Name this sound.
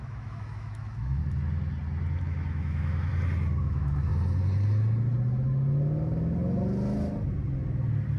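car engine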